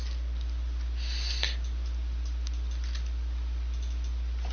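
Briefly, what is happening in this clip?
A few scattered, sharp clicks of a computer mouse and keyboard over a steady low electrical hum.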